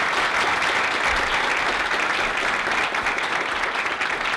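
An auditorium audience applauding: many hands clapping in a dense, steady patter.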